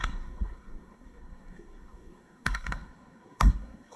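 Typing on a computer keyboard: a few quick keystrokes at the start, a short burst of keys a little before three seconds in, then a single key about a second later, with quiet pauses between.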